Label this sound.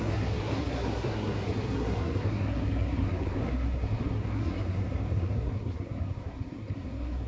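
boat engine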